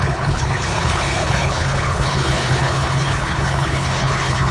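Engines of several combine harvesters running together in a steady, even drone with a constant low hum, with no crashes.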